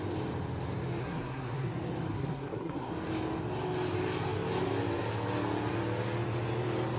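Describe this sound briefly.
A pack of late model stock cars racing around a paved oval, their V8 engines running hard.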